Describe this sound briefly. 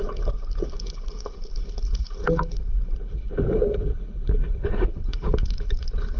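Water sloshing and gurgling with scattered sharp knocks.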